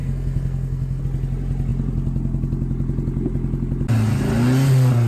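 Toyota MR2's engine idling with a steady, pulsing note. About four seconds in, it gives way suddenly to the engine note rising and then falling, with a rush of wind or road noise.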